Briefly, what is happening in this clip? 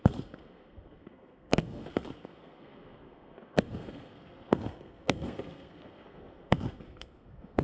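Argento Feuerwerk 'Valentin' 30 mm fan cake firing its shots in a slow, even sequence.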